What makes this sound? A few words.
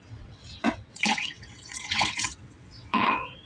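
blender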